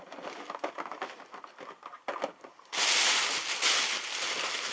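Thin plastic shopping bag crinkling as a hand rummages in it: light, scattered crackles at first, then loud continuous rustling from about three seconds in.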